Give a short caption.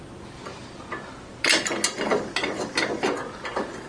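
Metal clicks and rattles of bolts being set through a gumball machine's metal base and screwed down into the rack bracket: a few sharp clicks early, a pause.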